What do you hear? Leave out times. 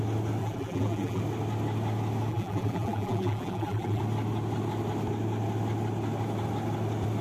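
Turbocharged Mahindra Arjun Novo 605 tractor's four-cylinder diesel engine running steadily under load while driving a straw reaper through its PTO.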